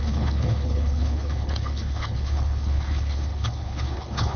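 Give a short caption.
Honeybees buzzing around an open hive, a faint wavering drone, over a steady low rumble with a few scattered light clicks and taps.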